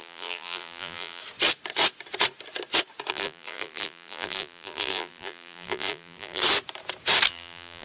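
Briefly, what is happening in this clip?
A cordless drill/driver tightening steel bolts into a metal clamp lift bracket, amid the clatter of metal parts being handled.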